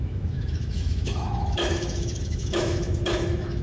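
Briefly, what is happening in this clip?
A series of sharp knocks, each with a short ring.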